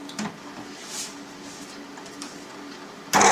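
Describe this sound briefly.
A few light clicks and knocks as the stand mixer's head is lowered over the bowl.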